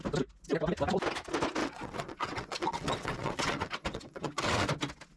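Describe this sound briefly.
Steel front fender of a vintage Dodge Power Wagon being handled and fitted against the truck: a dense run of clanks, knocks and scrapes of sheet metal.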